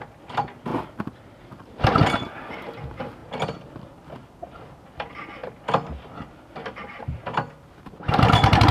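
Scattered small clicks and knocks as the Huskee log splitter's small gas engine is readied. About seven and a half seconds in, the engine catches on a pull of its starter and runs steadily and loudly: a cold start after sitting unused all winter.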